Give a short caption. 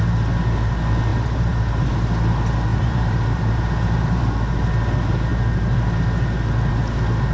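A small boat's motor running steadily under way, a constant hum that holds the same speed and pitch throughout.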